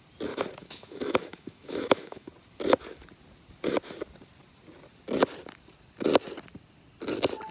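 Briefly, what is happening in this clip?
A knife slicing through a small red onion on a plastic chopping board.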